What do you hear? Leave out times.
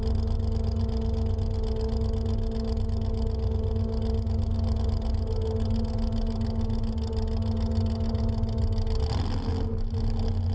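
Chevrolet S-10 pickup's engine running at a steady speed as the truck rolls along, picked up by a camera mounted low on the body by the rear wheel, with a low rumble underneath.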